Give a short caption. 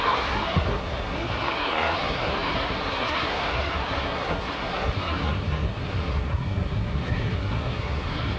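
Turboprop engines of a formation of Embraer Tucano aerobatic aircraft running steadily on the runway.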